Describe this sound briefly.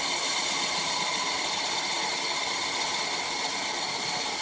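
Band saw running and cutting a curved line through a thick block of wood: a steady running sound with a high whine throughout.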